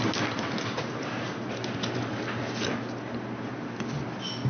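Booster-pack foil wrapper crinkling briefly at the start, then a quiet room hum with a few faint ticks of cards being handled.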